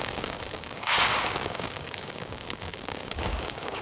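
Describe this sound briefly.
Dead wood cracking and snapping several times.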